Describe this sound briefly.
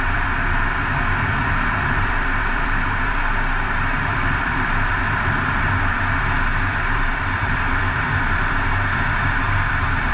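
Steady cockpit noise of an F-16 Fighting Falcon in flight, heard inside the cockpit: a constant low hum under a broad rushing hiss from the jet engine and airflow.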